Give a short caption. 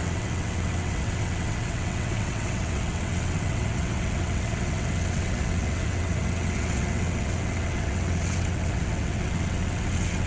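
An asphalt paver's diesel engine runs steadily with a low, even drone.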